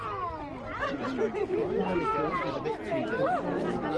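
Overlapping chatter of a crowd of children and adults, several voices talking and exclaiming at once.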